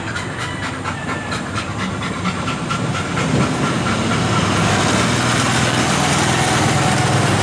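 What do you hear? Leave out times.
A dog panting rapidly over the steady hiss of a small oxy-acetylene brazing torch flame.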